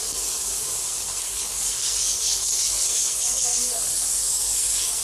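Sliced onions and green chillies frying in oil in a cooking pot: a faint, steady sizzle that turns to a light crackling from about two seconds in.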